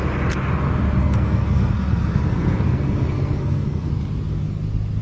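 Wind buffeting the action camera's microphone: a loud, steady low rumble with a hiss that fades over the first few seconds.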